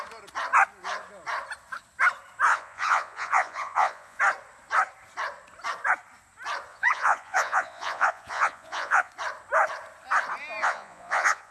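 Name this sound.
dog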